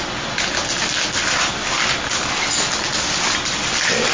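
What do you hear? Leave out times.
Hands handling and opening a small cardboard accessory box.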